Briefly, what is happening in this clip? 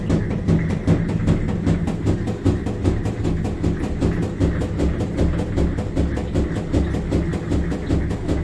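Panasonic NA-F65G7 top-loading washing machine running with a fast, even rattle over a steady hum. This is the abnormal noise that marks a fault in the machine.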